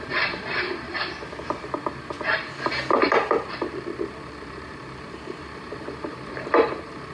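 Lop-eared rabbit moving about in straw bedding close to the camera: crackly rustling and crunching of straw, with a cluster of louder knocks about three seconds in and one sharp knock about six and a half seconds in.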